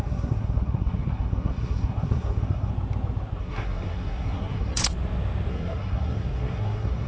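Motorcycle engine running at low speed with a steady low exhaust pulse as the bike rolls slowly, with one brief high-pitched noise about four and a half seconds in.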